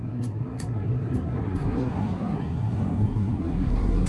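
A steady low rumble, like a motor running, that swells near the end. Over it come sharp, high clicks, about two a second, in the first two seconds.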